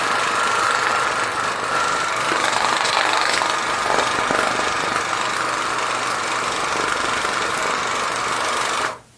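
Waterpik cordless water flosser running, its pump driving a rapid-fire water jet into a tissue and the sink. It switches off abruptly about eight and a half seconds in.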